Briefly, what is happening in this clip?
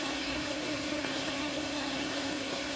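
Impact wrench hammering on the mower-deck spindle nuts to take the pulleys off. It runs in long steady runs broken by brief pauses.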